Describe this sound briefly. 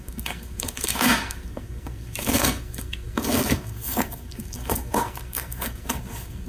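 Clear packing tape being peeled and ripped off a cardboard shipping box in many short, irregular tearing bursts, with the box shifted about between them.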